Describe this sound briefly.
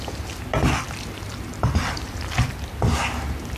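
Two wooden spatulas tossing spaghetti in a nonstick frying pan to coat it with egg and cheese cream. The stirring is soft.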